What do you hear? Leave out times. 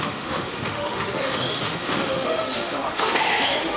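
Squash rally.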